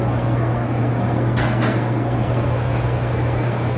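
Steady low machine hum, with two quick clicks close together about one and a half seconds in.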